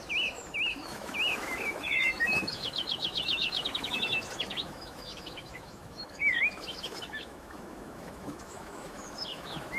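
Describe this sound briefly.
Small birds chirping and twittering in short phrases over a steady hiss of background noise.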